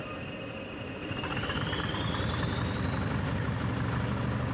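Diesel locomotive hauling tank wagons approaching at speed: a steady engine rumble that grows louder, with a high whistle rising steadily in pitch over it.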